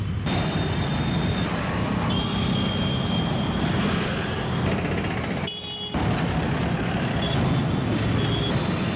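Loud, steady rumble of road traffic with heavy vehicles. It drops out briefly about five and a half seconds in, then resumes.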